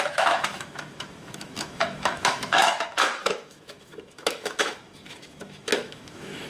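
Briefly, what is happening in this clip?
Hard plastic rain gauge parts being handled, giving scattered light knocks and clacks.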